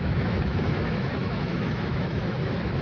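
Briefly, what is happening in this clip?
Massed firecrackers of a large ground-level fireworks display exploding so densely that the bangs merge into one continuous, heavy rumble.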